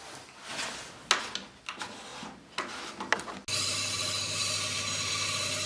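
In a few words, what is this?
power saw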